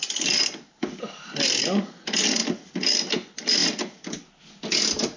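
Hand ratchet wrench clicking in a string of short strokes, a little more than one a second, as a bolt on a snowmobile's rear suspension skid is loosened.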